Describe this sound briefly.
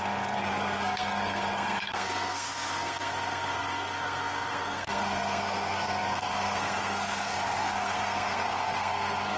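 Drill press motor running with a steady hum, its bit boring into a wooden rail, with a few short bursts of hiss as it cuts.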